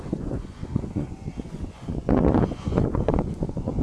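Wind buffeting the microphone, a low, uneven rumble, with a louder stretch of rustling and knocks about two seconds in.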